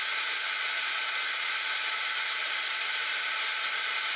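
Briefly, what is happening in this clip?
Homemade aluminium-can alcohol stove burning, its jets of flame giving a steady, high-pitched hiss.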